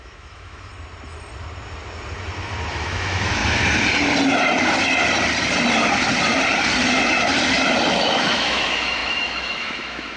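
Red double-deck DB Regio passenger train passing over a level crossing: its running noise swells over about four seconds, stays loud with a repeating rhythmic clatter for several seconds, then fades away.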